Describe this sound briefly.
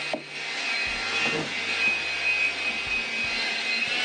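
Vacuum cleaner running: a steady motor whine over an airy rushing noise, with light knocks of the nozzle against the floor.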